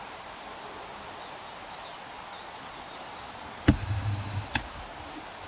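Steady outdoor background hiss with a few faint high chirps. About three and a half seconds in, a sharp knock is followed by a brief low rumble and a second, softer click.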